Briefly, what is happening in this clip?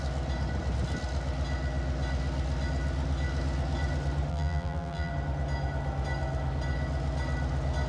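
EMD GP-7 diesel locomotive approaching with its engine rumbling steadily.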